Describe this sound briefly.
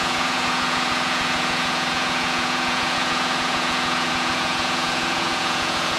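Steady cabin drone of a Cessna 172 Skyhawk's piston engine and propeller in flight, with several steady tones over an even hiss of noise.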